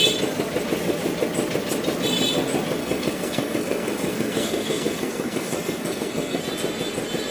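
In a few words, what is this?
street traffic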